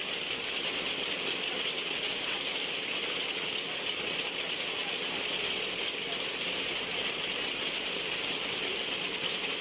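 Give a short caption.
Heavy rain pouring steadily onto a paved open-air plaza and its rows of tables, a continuous even downpour.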